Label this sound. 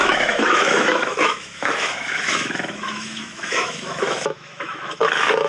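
lion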